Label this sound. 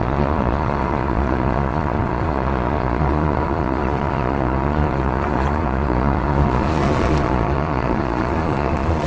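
boat engine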